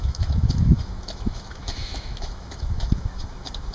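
A Belgian Sheepdog lapping water from a plastic bowl: a quick, steady run of wet laps, several a second, with a few louder low bumps.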